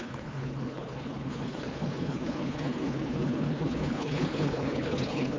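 A boat's engine idling with a steady low hum, under an even wash of wind and water noise.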